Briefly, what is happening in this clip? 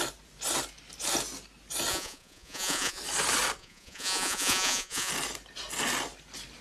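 People slurping noodles in many short, irregular bursts, with chopsticks and bowls clinking now and then.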